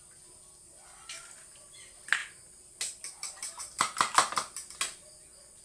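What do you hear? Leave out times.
A fork beating eggs in a bowl.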